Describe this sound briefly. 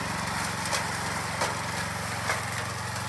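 Vezdekos TS 1000 walk-behind brush mower's small engine running steadily under load as it chops through dry weeds and brush.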